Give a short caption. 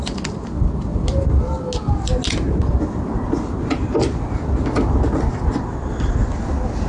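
Scattered small clicks and taps of a plastic door-mirror base plate and a screwdriver being handled against a car door, over a low background rumble.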